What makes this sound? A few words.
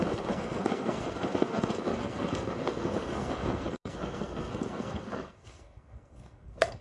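food chopper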